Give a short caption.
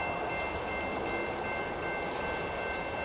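Long freight train of loaded tank cars rolling slowly past, with a steady rumble of wheels on rail and a steady high-pitched squeal carried through.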